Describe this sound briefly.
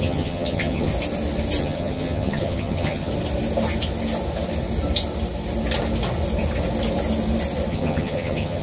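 Food frying in oil in a pan.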